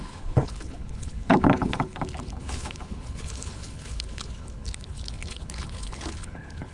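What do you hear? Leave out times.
Hands rubbing masala paste onto a large fish, with irregular soft knocks and rubbing noises over a low steady rumble.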